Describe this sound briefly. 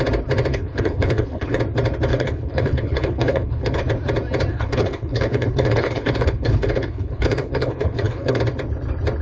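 E&F Miler Hi-Miler roller coaster train climbing its chain lift hill: the lift chain runs under the car with a steady low rumble and a rapid, even clicking from the anti-rollback ratchet.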